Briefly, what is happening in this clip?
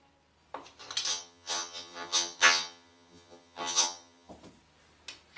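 Casino chips clicking and clacking as they are picked up, stacked and set down on a craps table, with the dice handled among them: a string of irregular sharp clicks.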